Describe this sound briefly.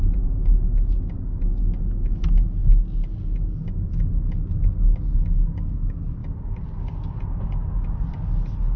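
BMW iX3 electric SUV being driven, with steady low road and tyre rumble.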